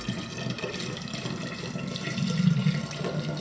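Strawberry liqueur being poured through a plastic funnel into a bottle: a steady stream of liquid, with a low hum growing stronger about two and a half seconds in.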